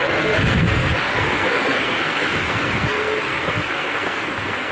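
Heavy rain pouring down on a concrete platform and railway tracks: a loud, steady hiss, with a brief low rumble about a second in.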